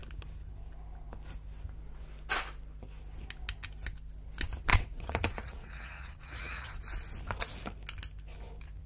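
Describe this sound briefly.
Plastic LEGO bricks and Technic parts being handled and fitted together: scattered small clicks and taps, with rubbing and scraping of plastic on plastic and on the tabletop.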